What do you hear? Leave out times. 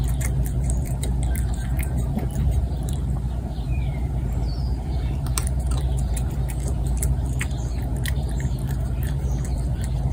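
Feral tabby cat eating wet food off a plate.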